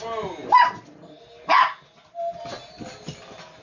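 Puppies yapping with short, sharp barks as they tug at a plush toy. The loudest bark comes a little under halfway through.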